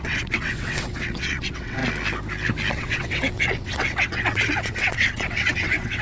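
A flock of mallard ducks quacking and chattering, a dense run of short, rapid calls overlapping one another.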